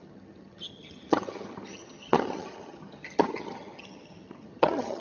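Tennis ball strikes and bounces on a hard court: four sharp pops about a second apart as the ball is bounced, served and returned.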